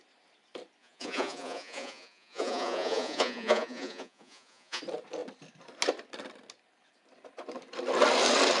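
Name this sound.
human voice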